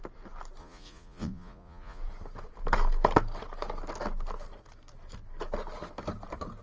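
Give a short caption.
A trading-card hobby box being opened and a foil card pack torn open and crinkled by hand, in irregular bursts of tearing and rustling.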